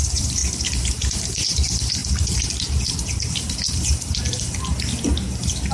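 Young Virginia opossum chewing watermelon: a steady run of quick, wet little chewing clicks.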